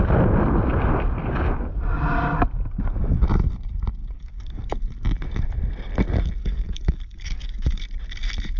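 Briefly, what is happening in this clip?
Small boat's motor running, with wind buffeting the microphone.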